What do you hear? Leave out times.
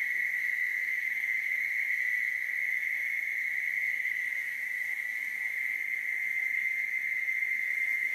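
Insects trilling steadily at one high pitch, without a break.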